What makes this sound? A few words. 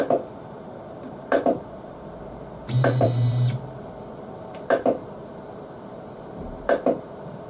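stepper motor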